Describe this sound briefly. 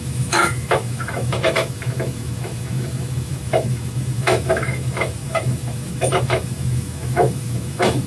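Sparse light clicks and taps of heat press hardware being handled as the mug press attachment is connected to the press's control box, over a low steady hum.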